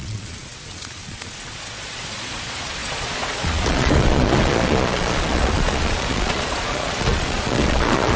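Heavy rain starts to pour and grows louder, and a thunderclap rumbles in about four seconds in, with a second swell of thunder near the end.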